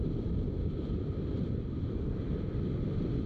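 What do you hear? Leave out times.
Heavy wind rumble on the microphone of a moving motorcycle, with the bike's engine and road noise running steadily underneath.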